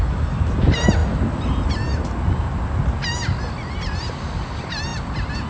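Birds calling: several short, wavering cries, roughly one every second, over a steady low rumble.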